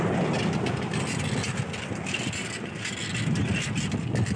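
Uneven low rumble of road traffic mixed with wind buffeting a phone's microphone, swelling and fading, with no clear engine note.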